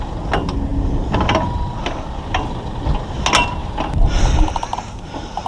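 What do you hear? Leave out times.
Rigging and gear noise while going up a sailboat's mast: scattered clicks, knocks and brief creaks from the halyard, blocks and fittings.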